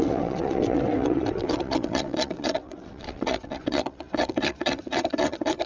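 A hand tool scraping the rusted steel floor pan of a Mercedes W126. It is continuous at first, turns into quick strokes about four a second, then stops suddenly near the end.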